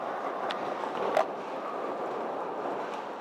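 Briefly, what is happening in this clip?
Bowling alley din: balls rolling down the lanes in a continuous rumble.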